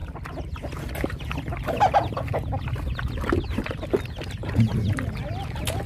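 A group of dogs and puppies eating wet food from a metal basin: dense wet lapping, chewing and clicks against the bowl, with a louder burst about halfway through and a few short animal calls near the end.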